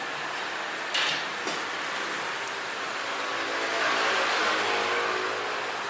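Street traffic noise: a motor vehicle passes, its engine swelling and fading about three to five seconds in, with two sharp clicks about a second in.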